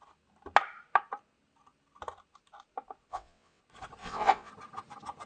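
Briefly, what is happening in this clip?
Small tacks being pried out of an old wooden sweeper nozzle with end-cutting nippers: an irregular run of scrapes and sharp metal clicks, with small nails clinking as they drop onto a metal bench top.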